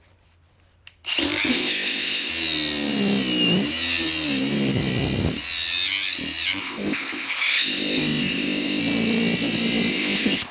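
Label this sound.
angle grinder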